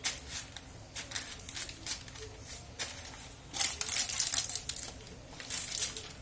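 Baking paper crinkling and rustling as it is pressed and smoothed into a bamboo steamer basket: a run of short crackles, loudest about three and a half to four and a half seconds in.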